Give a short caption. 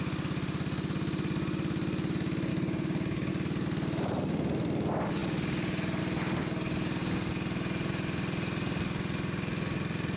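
Norton 16H 500cc single-cylinder side-valve motorcycle engine running steadily while ridden, with wind rush on the microphone.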